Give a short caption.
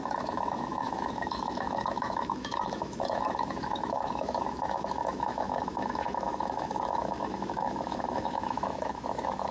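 Bunn ThermoFresh drip coffee maker brewing.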